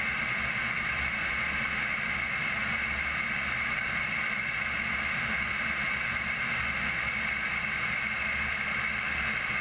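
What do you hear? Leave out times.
CARF Viper RC model jet's turbine engine running at a steady throttle in flight, heard right at the airframe's belly near the exhaust, mixed with rushing airflow.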